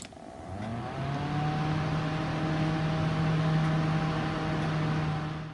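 A few clicks, then a small electric motor spins up about half a second in, its hum rising in pitch and settling into a steady whir with a hiss, as if the machine were powering on.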